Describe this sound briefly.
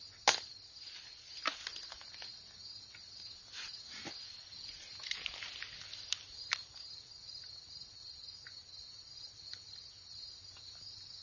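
Footsteps through brush and a string of sharp clicks as a trail camera's case is unlatched and its card handled, over a steady high chorus of insects.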